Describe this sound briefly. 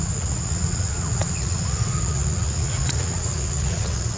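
Insects droning with a steady high-pitched tone, over a steady low rumble.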